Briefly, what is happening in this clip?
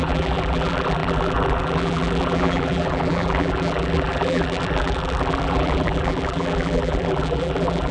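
Wind rushing over the microphone of a moving motorcycle, with the bike's engine and passing road traffic underneath.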